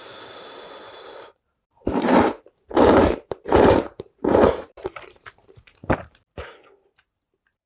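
A person blows on a chopstick-load of hot noodles as a steady breathy hiss for about two seconds. Then come four loud slurps as the noodles are sucked in, followed by softer wet chewing.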